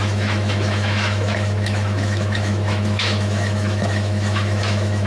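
A spoon stirring batter in a stainless steel mixing bowl: irregular small scrapes and taps against the metal, with one sharper knock about three seconds in. A steady low hum runs underneath.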